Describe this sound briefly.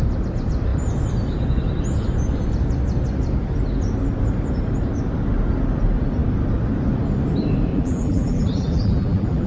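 Outdoor ambience: a steady low rumble with small birds chirping now and then.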